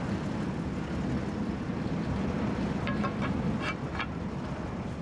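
Fire truck's aerial ladder engine running steadily to power the ladder, a dense low rumble, with a few short sharp sounds about three to four seconds in.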